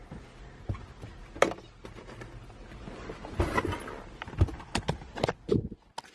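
A series of irregular knocks and thuds inside a car, the strongest about four and a half seconds in, with handling noise near the end as the camera is picked up.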